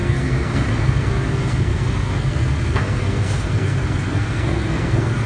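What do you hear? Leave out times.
A steady low engine rumble.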